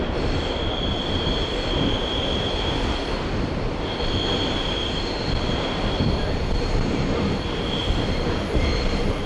W 23rd St, New York, NY, USA - on a Subway Train downtown
riding on a Subway Train downtown from 23rd Street with a stop at 14th Street and continuing to West 4th Street
18 October 1999